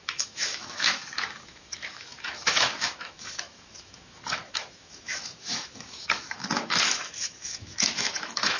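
Glossy magazine pages being flipped through by hand: a run of crisp paper rustles and flaps at irregular intervals.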